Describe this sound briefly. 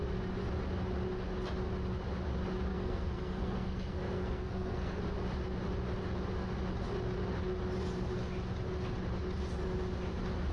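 NS SGM Sprinter electric multiple unit running along the line, heard from inside the driver's cab.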